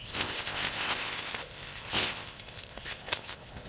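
Crinkling and rustling handling noise for about two seconds, followed by a few sharp clicks.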